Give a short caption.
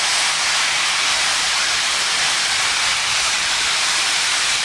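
Isle of Man Railway No. 12 Hutchinson, a Beyer Peacock 2-4-0 tank steam locomotive, standing with steam escaping in a steady, loud hiss.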